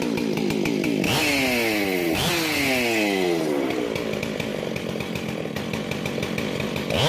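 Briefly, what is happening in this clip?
Modified Husqvarna 385 XP two-stroke chainsaw.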